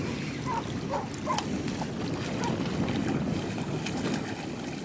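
Wind buffeting the microphone in a steady low rumble, over small waves lapping on a gravel shore. A few faint short high notes come about a second in.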